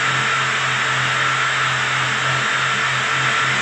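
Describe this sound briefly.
Electric drill fitted with a wire wheel brush running steadily, scouring rust off the sheet-steel bottom edge of a refrigerator cabinet.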